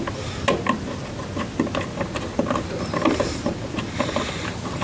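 Screwdriver turning down a screw terminal on a solar thermal controller's terminal block: faint, irregular small clicks and ticks, a couple louder than the rest.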